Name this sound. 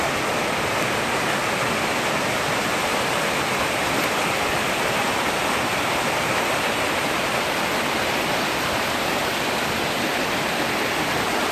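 stream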